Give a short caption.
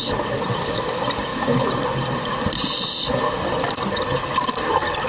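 Scuba diver breathing through an open-circuit regulator.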